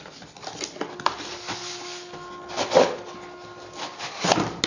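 Cardboard box being opened and a tripod in its fabric bag slid out of it: irregular rustling and scraping of cardboard, with louder scrapes about three seconds in and again near the end.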